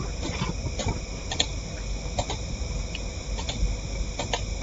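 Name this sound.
computer mouse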